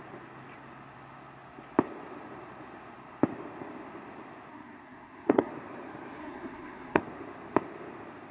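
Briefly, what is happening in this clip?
Fireworks display.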